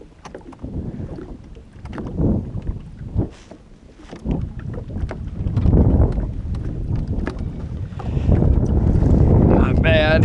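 Wind buffeting the microphone in uneven gusts, growing louder in the second half, with a few faint clicks.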